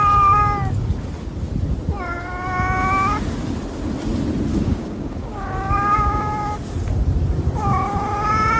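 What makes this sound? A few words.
cat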